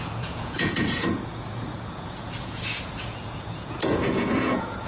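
Fox-body Mustang front brake rotor, its bearings freshly packed, being slid by hand onto the greased spindle: faint rubbing and handling noises, with a sharper light knock about four seconds in.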